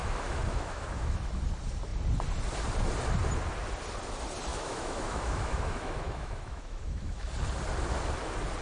Sea soundscape, somewhere near Ancona, Italy.
Recorded with Zoom H6, xy capsule
ancona, beach, coast, field-recording, italy, marche, sea, seaside, shore, shoreline, soundscape, stones, water, waves